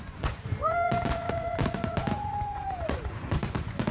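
Fireworks display: rapid loud bangs and crackling from bursting aerial shells. About a second in, a steady pitched tone holds for about a second and a half, steps slightly higher, then falls away.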